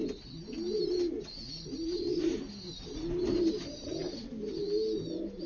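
Homing pigeons cooing in their loft: a run of low, rising-and-falling coos, roughly one a second.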